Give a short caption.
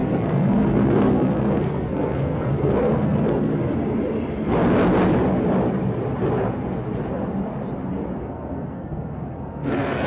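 Twin-engine F-15 fighter jets passing at high power in loud jet noise, broken by abrupt cuts.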